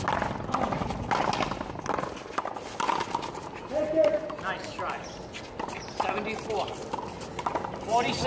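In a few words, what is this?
paddle ball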